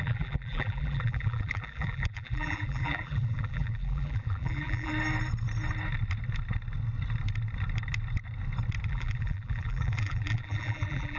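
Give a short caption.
Mountain bike descending a trail, heard from a camera on the bike or rider: a steady low rumble of wind and tyres, with frequent rattling clicks from the bike over rough ground.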